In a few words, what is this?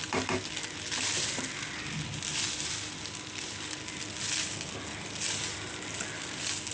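stir-frying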